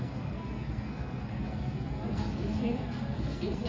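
A shopping cart rolling over a store floor, a steady low rumble with a constant hum under it, and people talking faintly in the background from about halfway through.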